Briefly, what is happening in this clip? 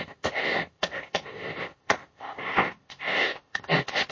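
Hand file scraping back and forth across a small cast metal pendant, filing off the casting burr.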